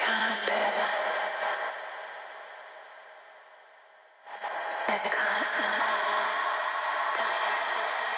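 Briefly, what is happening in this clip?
Opening of a techno track: a thin, radio-like sample with no bass.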